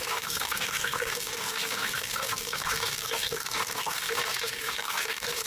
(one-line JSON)
{"title": "Villers-la-Ville, Belgique - Ry Pirot stream", "date": "2017-04-11 16:20:00", "description": "The small Ry Pirot stream in the woods, and walkers.", "latitude": "50.60", "longitude": "4.54", "altitude": "116", "timezone": "Europe/Brussels"}